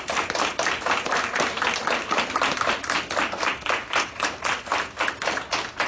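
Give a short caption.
An audience of schoolchildren clapping as a group.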